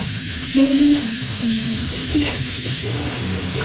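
Steady sizzling hiss from a hot wok on the stove, the sound of food cooking in hot oil and liquid.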